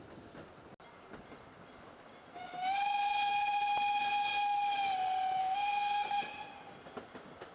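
Steam locomotive whistle sounding one long blast of about four seconds, its pitch dipping briefly near the end of the blast. It is heard from a carriage of the narrow-gauge train the locomotive is pulling, over the steady running rattle of the coaches.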